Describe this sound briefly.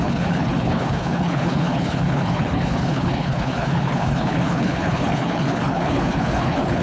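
Liebherr 974 hydraulic excavator's diesel engine running steadily under load as the machine swings, dumps soil into a dump truck and digs again.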